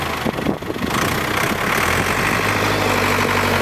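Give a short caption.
Ford 555C backhoe's Ford industrial diesel engine running steadily under load while the loader pushes snow. Its engine note shifts a few times as the revs change.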